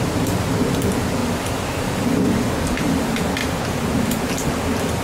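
Downy woodpecker pecking at in-shell peanuts in a wire wreath feeder: irregular sharp taps over a steady low rustle of wind in the trees.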